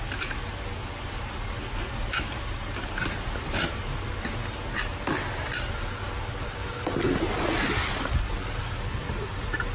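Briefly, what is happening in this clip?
Snap-off utility knife slicing through packing tape and cardboard on a shipping box: scattered short clicks and scrapes.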